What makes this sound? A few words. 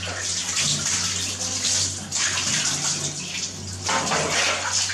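pouring water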